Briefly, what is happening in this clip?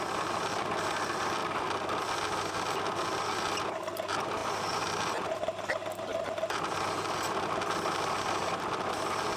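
Metal lathe running under cut, its tool turning down a mild steel bar: a steady motor hum under the even noise of the cut.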